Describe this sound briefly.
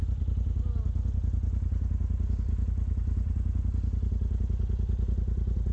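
Side-by-side UTV engine running at low revs as the machine crawls along a rutted trail: a steady, loud, low drone with a fast pulse.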